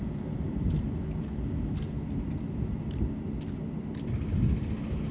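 Steady low rumble with a few faint ticks.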